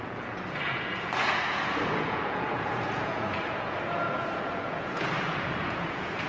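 Ice hockey play on a rink: skates scraping the ice and sticks and puck clacking, with one sharp knock about a second in, over a steady arena hubbub.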